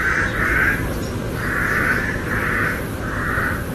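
A bird's harsh calls, five in a row, each about half a second long and coming in loose pairs.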